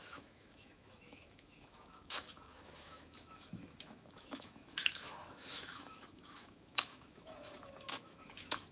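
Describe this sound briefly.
Close-up eating sounds of a person eating by hand: wet chewing with irregular sharp lip smacks.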